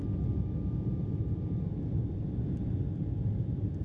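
Embraer 190 cabin noise during the climb after takeoff: a steady, dense low rumble of the jet engines and airflow. A faint, thin, high steady whine stops about two seconds in.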